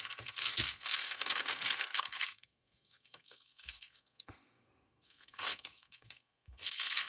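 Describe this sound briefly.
Paper being torn by hand.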